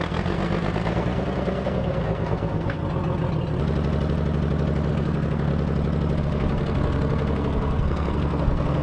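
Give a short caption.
Engine of a World War 2 Chevrolet truck running under load as the truck drives off.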